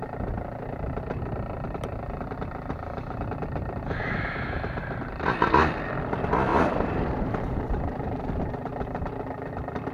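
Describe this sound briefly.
Paramotor engine idling steadily, with a few brief louder surges.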